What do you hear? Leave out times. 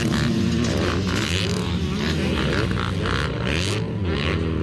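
Several motocross dirt bike engines racing on a dirt track, overlapping, each repeatedly revving up and dropping off as the riders work the throttle and gears through jumps and turns.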